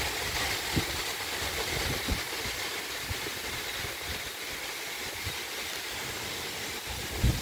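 Hurricane wind blowing with a steady hiss, gusts buffeting the microphone in irregular low rumbles, the strongest near the end.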